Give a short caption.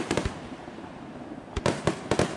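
Aerial fireworks display: rapid volleys of sharp bangs and dense crackling from bursting shells, in clusters with brief lulls between them.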